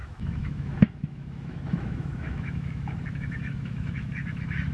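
Domestic ducks quacking, many short calls close together from about two seconds in. A single sharp knock comes about a second in, over a steady low hum.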